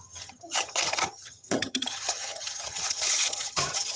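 Plastic courier mailer being slit with a small cutter and then torn and crumpled open by hand: scattered crackles at first, turning to denser crinkling from about three seconds in.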